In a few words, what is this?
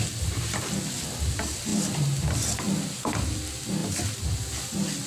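stirring food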